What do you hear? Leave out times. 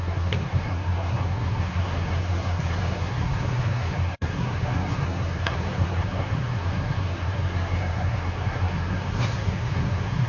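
A steady low hum that does not change, with a few light knocks of a wooden spoon against an aluminium pot while stirring.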